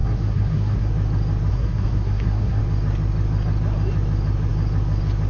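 Pickup truck engine idling, a steady low rumble.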